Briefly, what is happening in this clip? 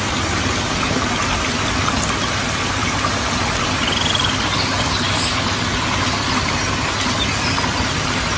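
Steady trickling and splashing of running water from a koi pond's artificial waterfall.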